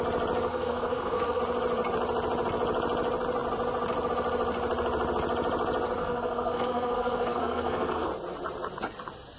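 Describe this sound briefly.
Richpeace CNC quilting sewing machine running as it stitches leather.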